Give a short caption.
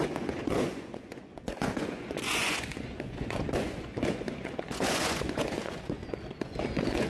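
Many fireworks and firecrackers going off all around at once.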